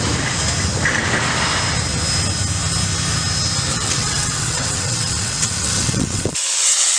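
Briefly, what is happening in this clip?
Nickel Plate Road 765, a 2-8-4 Berkshire steam locomotive, gives a steady low mechanical rumble.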